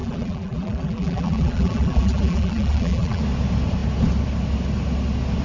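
Scania N94UB bus engine running, heard from inside the passenger saloon as a steady low drone with rumble, dipping slightly about half a second in.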